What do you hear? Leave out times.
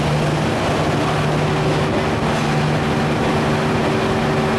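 Diesel locomotive engine running with a steady low drone as it moves along the platform.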